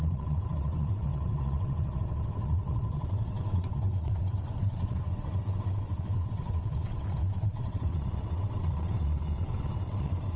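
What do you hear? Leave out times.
Royal Enfield Himalayan's single-cylinder engine running as the motorcycle rides.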